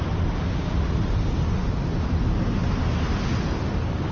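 Ocean surf breaking and washing up the beach, a steady rushing with a swell of wash about three seconds in, and wind blowing on the microphone.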